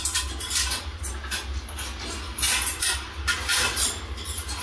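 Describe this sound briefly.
African grey parrot climbing about a wire cage.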